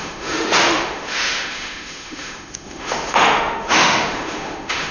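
Footsteps scuffing over a gritty, debris-strewn floor at a slow walking pace, roughly one step every two-thirds of a second, with a sharper step a little past three seconds in.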